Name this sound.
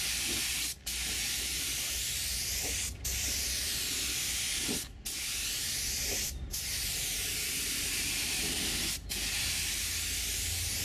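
spray gun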